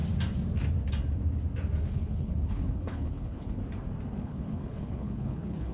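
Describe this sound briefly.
Footsteps and knocks on rubble and metal grating.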